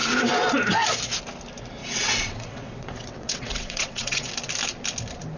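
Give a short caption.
Foil trading-card pack being torn open and crinkled by hand, in several short rustling bursts, with the cards slid out.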